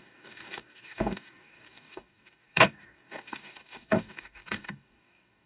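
Clear stamp sheets and their plastic packaging being handled and flipped: a series of sharp plastic clicks and rattles with rustling between them, the loudest about two and a half seconds in.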